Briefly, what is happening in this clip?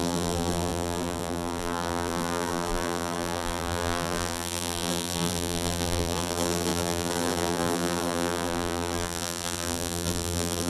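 Gentle surf washing in over wet sand, with wind buffeting the microphone throughout.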